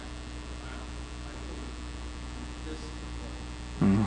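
Steady low electrical mains hum. About four seconds in comes a brief, louder burst of a person's voice.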